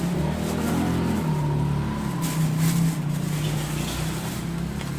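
An engine running steadily, with a low hum that shifts a little in pitch in the first second or so and then holds.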